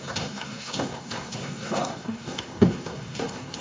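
A utensil stirring béchamel in a metal saucepan: small irregular taps and scrapes against the pan, with one sharper knock near the end.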